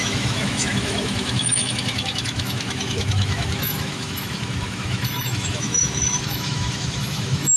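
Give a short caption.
Slow road traffic: motorcycle and car engines running close by in a steady low hum, with a few short, thin, high squeals and voices in the background.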